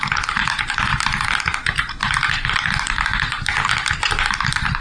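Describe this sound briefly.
Continuous fast typing on an IDOBAO ID80 mechanical keyboard fitted with lubed Gateron Yellow linear switches and GMK Modern Dolch keycaps.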